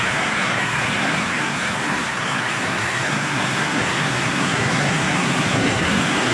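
Heavy rain pouring onto a wet road and puddled ground, a steady hiss. A low steady hum joins about halfway through.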